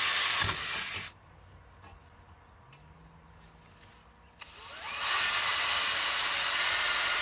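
Cordless Bosch drill with a 1/8-inch bit boring pilot holes through sheet metal: a high whine under load that stops about one and a half seconds in. After a pause of about three seconds it spins up again with a rising whine and runs steadily.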